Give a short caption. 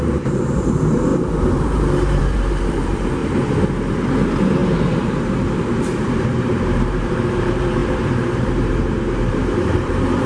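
TransPennine Express Class 185 diesel multiple unit running along the platform.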